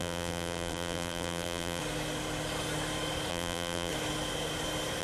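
Heavy machinery engine running steadily at constant speed, a continuous drone with a steady hum, as the crane holds a lifted concrete floodgate panel.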